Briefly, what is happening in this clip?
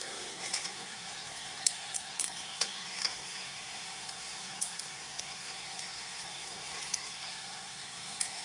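Crackling and crunching of stringy printed ABS blobs being squeezed and pulled apart by hand.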